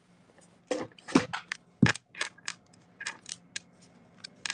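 Handling noise close to a phone's microphone: an irregular run of sharp crackles and taps as a passport is picked up and held out, starting about a second in.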